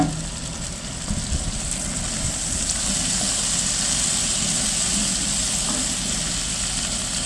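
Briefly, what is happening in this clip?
Mixed vegetables sizzling steadily in a hot pan while a wooden spoon stirs them.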